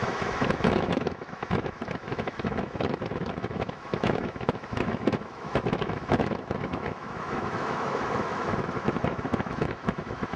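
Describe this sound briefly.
Wind buffeting the microphone in irregular gusts and crackles, over the steady noise of a car driving along the road.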